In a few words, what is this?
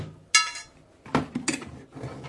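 cordless drill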